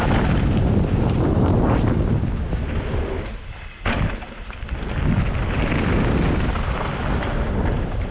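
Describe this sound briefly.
Downhill mountain bike descent heard from a camera on the bike or rider: wind buffeting the microphone over the rattle of the bike and tyre noise on the trail.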